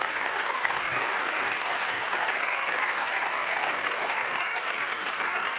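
Applause from members of parliament: many hands clapping together in a steady, even patter.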